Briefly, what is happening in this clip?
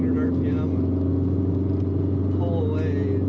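1983 VW Rabbit GTI's engine and big exhaust droning steadily at low rpm while cruising, heard from inside the cabin.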